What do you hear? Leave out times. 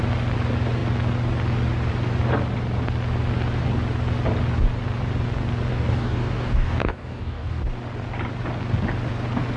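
Steady low electrical hum and hiss of an old optical film soundtrack, with scattered crackles and clicks.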